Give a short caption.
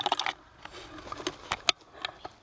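Clattering and knocking of a shotgun being handled in a camouflage-net hide.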